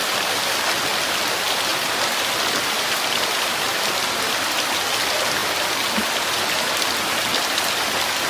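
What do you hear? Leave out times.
Steady, quiet rain falling, an even hiss with the fine ticking of individual drops.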